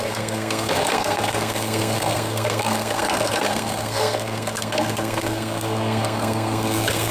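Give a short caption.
DeWalt DCMW220 cordless brushless lawn mower running under load with a steady hum, and constant crackling and snapping as the blade cuts through tall, thick grass and weeds.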